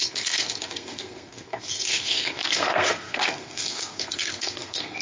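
Paper rustling and crackling as the pages of a picture book are turned and handled: a quiet run of many small irregular crinkles and clicks.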